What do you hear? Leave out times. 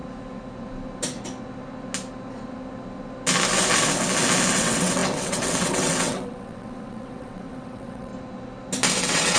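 Gasless flux-core MIG welder running .035 flux-core wire.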